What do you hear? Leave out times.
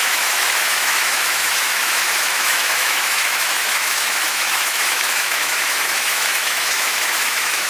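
Theatre audience applauding steadily.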